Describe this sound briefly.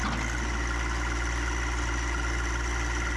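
Diesel engine of a Morooka tracked carrier running steadily at idle.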